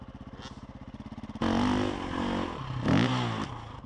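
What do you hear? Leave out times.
KTM enduro motorcycle engine being ridden off-road.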